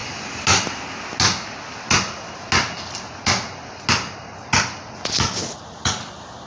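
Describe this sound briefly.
A basketball dribbled on a concrete driveway.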